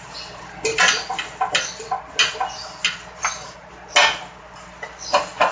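Wooden spatula knocking and scraping against a nonstick pan and a ceramic bowl as cooked egg is scraped out, a run of about a dozen irregular clicks and taps, the loudest about two thirds of the way through.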